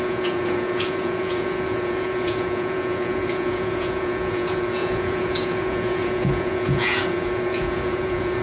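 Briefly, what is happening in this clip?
A steady electrical hum at one constant pitch.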